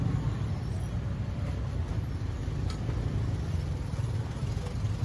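Steady low rumble of motor-vehicle engines and road traffic.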